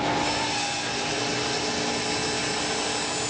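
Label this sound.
bandsaw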